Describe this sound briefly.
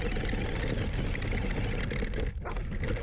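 Traxxas Stampede RC monster truck driving fast over loose gravel, heard from on board: the drivetrain runs with the tyres crunching and spraying stones.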